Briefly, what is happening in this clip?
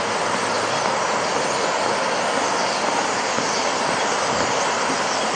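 Steady, dense din of thousands of common starlings chattering as they settle into a reed bed to roost.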